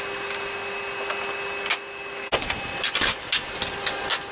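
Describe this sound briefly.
Knife cutting raw fennel bulb on a plastic cutting board.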